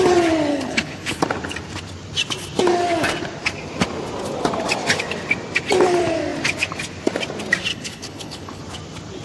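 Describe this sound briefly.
Tennis rally: racket strings striking the ball over and over, each hit a sharp crack.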